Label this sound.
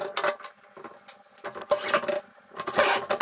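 cordless drill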